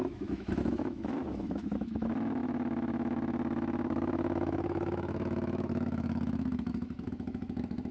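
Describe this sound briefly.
Motorcycle engine idling steadily with rapid, even firing pulses.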